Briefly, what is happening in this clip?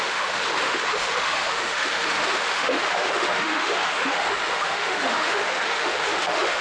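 River water flowing and lapping close by.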